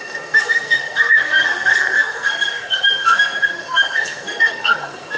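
Dog whining in a quick string of short, high, whistle-like whimpers that waver a little in pitch, the kind of whining a dog gives while tied during mating.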